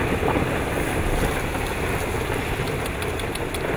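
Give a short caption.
Rockfall from a disintegrating lava dome, set off by volcanic earthquakes: a continuous low rumble of rock and debris tumbling down the slope.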